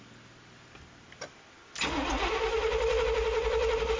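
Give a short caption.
Small light clicks and rattles.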